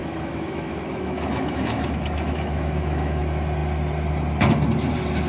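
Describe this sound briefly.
Bobcat T190 tracked skid steer loader's diesel engine running, its revs rising and falling as it drives and works the bucket.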